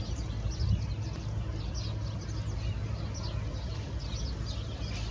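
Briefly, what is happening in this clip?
Birds chirping and singing continuously over the steady low drone of an orchard sprayer running as it sprays the trees.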